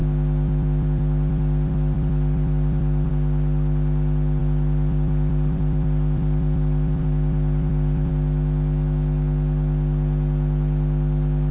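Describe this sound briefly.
Steady electrical mains hum: a low, unchanging drone with a stack of higher overtones, picked up on the soundtrack of a silent 8mm film transfer.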